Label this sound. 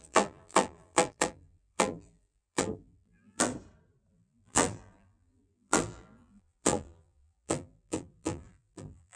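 hammer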